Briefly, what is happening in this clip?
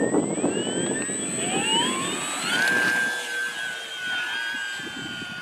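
Electric motor and propeller of a FlightLine F8F Bearcat model warbird spooling up on the takeoff run.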